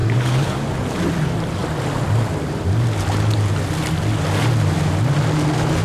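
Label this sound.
outboard motor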